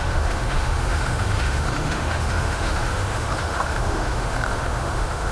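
Pentair CVA-24 pool and spa valve actuator's gear motor running, slowly turning the diverter valve, over a steady rushing noise with small scattered ticks. The actuator is turning the valve back in the direction it would not go before a new microswitch was fitted.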